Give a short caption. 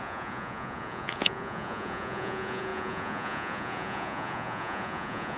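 Steady outdoor background rushing with no clear pitch, broken by a few sharp clicks.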